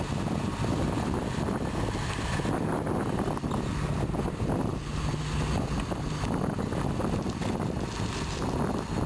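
John Deere 690B excavator's turbo diesel engine running steadily while the machine swings and digs, its low engine tone rising and falling a little with the hydraulic work.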